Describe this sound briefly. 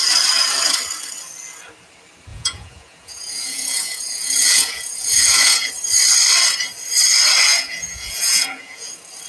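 Skew chisel cutting a spinning wooden blank on a woodturning lathe, rolling a round-over.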